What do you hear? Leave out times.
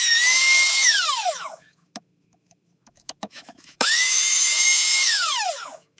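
Handheld trim router cutting a truss rod channel in a guitar neck blank: four runs of a loud high whine.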